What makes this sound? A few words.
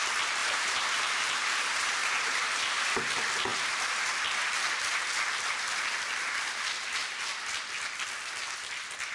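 audience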